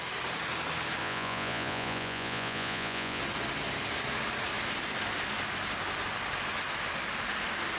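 Steady hiss of dense road traffic: cars and vans driving on a wet, slushy multi-lane road, their tyres running through the water.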